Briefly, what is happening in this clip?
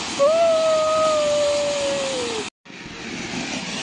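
Flower-pot (anar) cone fountain fireworks spewing sparks with a loud, steady hiss.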